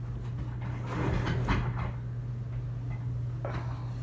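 Soft rustling of a person moving about, with a light click about one and a half seconds in, over a steady low hum.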